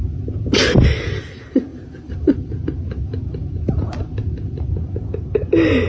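A person laughing in a long run of short, quick bursts, with a louder squeal of laughter about a second in.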